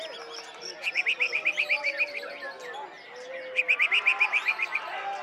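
White-rumped shama singing three bursts of fast, evenly repeated high notes, about ten a second, each burst lasting about a second. Softer calls of other birds sound underneath.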